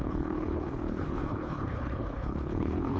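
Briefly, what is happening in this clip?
Off-road dirt bike engine under hard throttle, its pitch climbing and dropping back again and again as it revs and shifts through the gears, with the bike rattling over rough ground.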